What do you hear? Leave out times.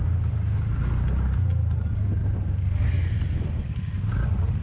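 Motorcycle being ridden over a rough dirt and stony track: a steady low rumble of the running engine and road noise.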